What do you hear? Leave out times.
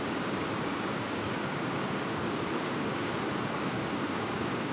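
Fast-flowing mountain stream rushing steadily over rapids, an even, unbroken wash of water noise.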